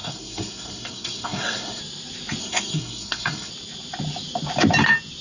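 Scattered small clicks and metal knocks from hands working the chrome cover off a boat's Morse engine-control head, with a louder clatter about five seconds in. Under them, insects chirr steadily at a high pitch.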